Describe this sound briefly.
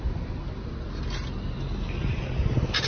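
Motor vehicle engine running on the road.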